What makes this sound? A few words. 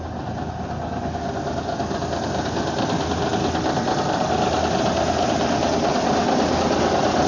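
diesel engine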